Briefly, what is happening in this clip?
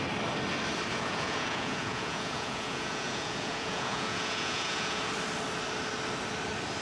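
Airbus A320's twin IAE V2500 turbofans at takeoff power through the takeoff roll, rotation and climb-out.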